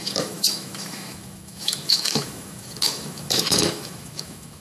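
Duct tape being pulled off the roll and torn: a series of short rips and clicks, the loudest near the end.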